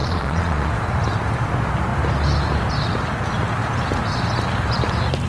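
Baby stroller rolling along pavement, its plastic wheels clattering in an uneven rhythm over a steady outdoor background noise, with faint ticks that are clearer near the end.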